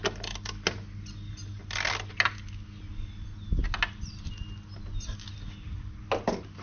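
Metal hand tool turning tail-light mounting bolts: scattered small metallic clicks and a few short rattling scrapes, over a steady low hum.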